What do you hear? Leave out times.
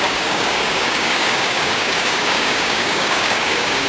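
Steady splashing and churning water from front-crawl swimming in an indoor pool, a continuous wash of noise.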